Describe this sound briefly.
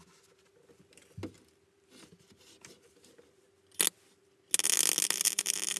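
MIG welder laying plug welds through pilot holes to fix a repair panel to a Classic Mini's cross member.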